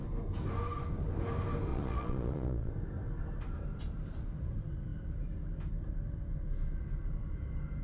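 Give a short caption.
Electric train running, heard from inside the driver's cab: a steady low rumble with sharp clicks as the wheels cross rail joints and points.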